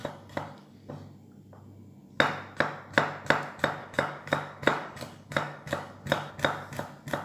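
Kitchen knife slicing garlic cloves on a wooden cutting board, each cut a sharp knock of the blade on the wood. A few cuts, a pause of about two seconds, then a steady run of about three cuts a second that stops about a second before the end.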